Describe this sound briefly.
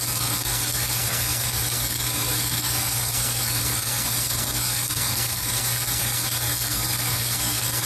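Yellow squash and onions frying in oil in a hot cast iron skillet, a steady even sizzle while they brown undisturbed, over a constant low electrical hum.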